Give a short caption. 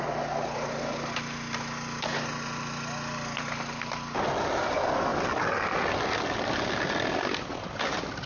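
Skateboard wheels rolling on concrete and brick pavers, broken by repeated sharp clacks of boards popping, landing and hitting the ground.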